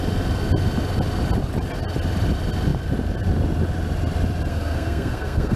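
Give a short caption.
Honda CB500X motorcycle's parallel-twin engine running at a steady cruising speed on a gravel road, with steady road noise and no change in revs.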